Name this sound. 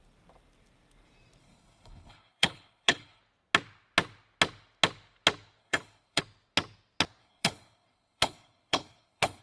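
wood chopping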